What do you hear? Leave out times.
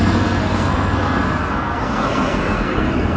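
Diesel highway coach pulling away and driving off, its engine a steady low rumble mixed with road traffic as cars pass close by in swells.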